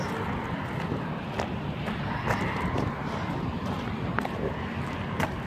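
Footsteps on a gravel roadside, a scattering of short irregular crunches over a steady low background rumble.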